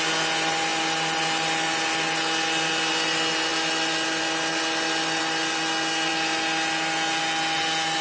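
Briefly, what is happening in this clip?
Tractor-mounted lavender harvester running with a steady mechanical whine over a rattling hiss.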